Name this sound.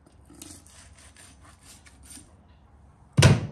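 knife sharpening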